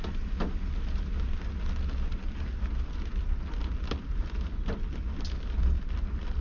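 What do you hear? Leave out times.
Rain on a car heard from inside the cabin: scattered single raindrops tap on the windshield and roof over a steady low rumble.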